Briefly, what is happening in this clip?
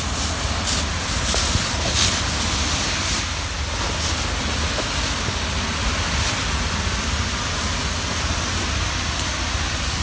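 High-pressure spray wand hissing steadily as it sends a fine mist into the tree's foliage, with brief crackles now and then.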